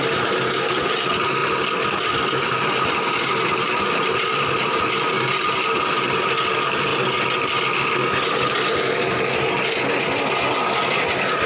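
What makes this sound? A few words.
machinery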